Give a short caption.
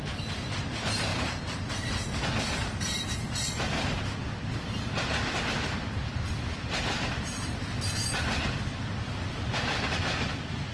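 Double-stack intermodal well cars of a freight train rolling past at close range.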